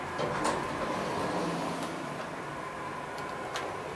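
1989 Toshiba traction elevator stopping at a floor and its doors sliding open: a steady hum, a knock about half a second in, and a few sharp clicks near the end.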